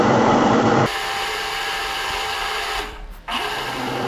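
Electric blender jar running, grinding tomatoes, onion, ginger, garlic and green chillies into a masala paste with no water added. The motor whirs steadily, dips briefly about three seconds in, then picks up again.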